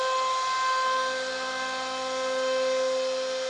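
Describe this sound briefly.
CNC router spindle running at high speed with a steady whine while its profile bit mills a moulding along a wooden frame rail.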